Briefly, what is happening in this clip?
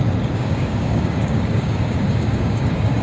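Steady low rumble of tyre and engine noise from a road vehicle at motorway speed, heard from inside the cabin.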